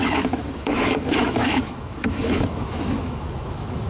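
Sewer inspection camera's push cable being fed quickly down a cast iron vent stack, scraping and rubbing, with a few sharp knocks. The noise dies down in the last second or so.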